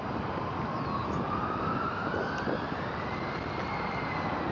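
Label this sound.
siren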